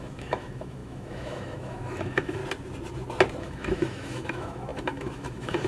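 Hands pressing and rubbing a freshly glued cardstock panel into place: faint paper rustling and scraping with a few light clicks and taps.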